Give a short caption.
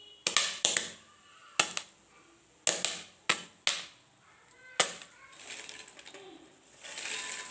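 Popcorn kernels popping in an open pressure cooker: about ten sharp, irregular pops.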